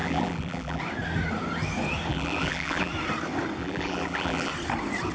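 Mojave EXB and Talion EXB electric RC cars racing on dirt, their motors whining in a pitch that keeps rising and falling as the throttle comes on and off.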